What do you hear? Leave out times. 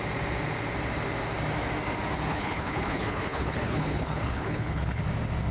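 Engine-room machinery of a general cargo ship running.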